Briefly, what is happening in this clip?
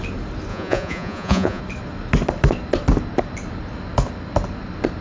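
Typing on a computer keyboard: single sharp key clicks at an uneven pace.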